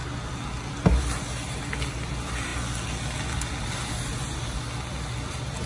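Pancit noodles and vegetables cooking in a pan: a steady low rumble with faint sizzling, and one sharp knock about a second in.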